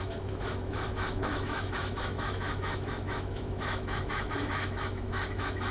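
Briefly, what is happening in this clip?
Aerosol spray adhesive hissing out of the can's nozzle.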